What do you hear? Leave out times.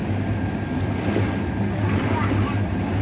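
Steady drone of rushing air over a constant low hum from the air blower that drives a ball pit's ball-launching pipes, with occasional light clatter of plastic balls.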